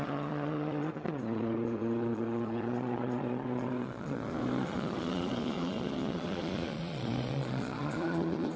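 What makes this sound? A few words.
race car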